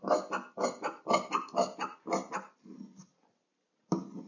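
Large tailor's scissors cutting through folded net fabric, the blades closing in a steady run of crisp snips about two a second, with a short pause a little past halfway before the cutting starts again.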